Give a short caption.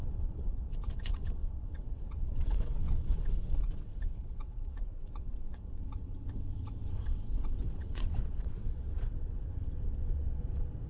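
Steady low rumble of a car's engine and tyres heard from inside the cabin while driving through city streets.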